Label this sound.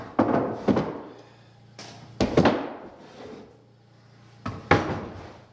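cordless drill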